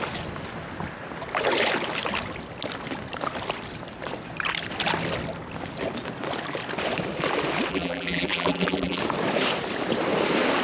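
Double-bladed kayak paddle dipping and splashing in the water at irregular strokes beside an inflatable kayak, with wind buffeting the microphone.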